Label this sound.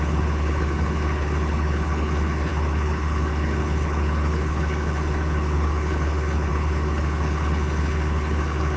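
combine harvester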